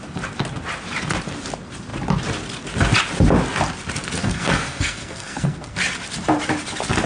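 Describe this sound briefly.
Kittens scampering and pouncing on a wooden floor, chasing a wand toy: irregular thumps, paw taps and scrabbling, in louder flurries a few times, with some rustling of a fabric play tent.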